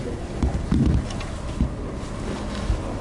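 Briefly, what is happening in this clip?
Scattered light clicks and knocks in a quiet room.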